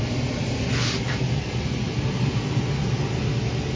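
Steady low drone of a running engine, with a short hiss about a second in.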